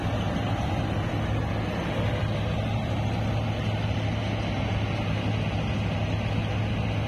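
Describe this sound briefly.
Tractor-mounted Balkar B-525 harvester running steadily as it cuts and threshes standing rice: the Mahindra tractor's diesel engine gives an even low hum over the noise of the harvesting machinery.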